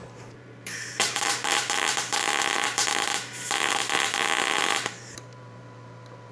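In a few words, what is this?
MIG welder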